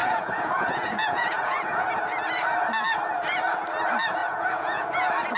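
A large flock of snow geese calling overhead: a dense, continuous chorus of many overlapping honks.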